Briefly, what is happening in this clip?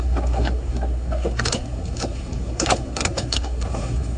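Irregular sharp metallic clicks and rattles, about eight of them, as a jumper-cable clamp is handled and clipped onto the truck's positive terminal.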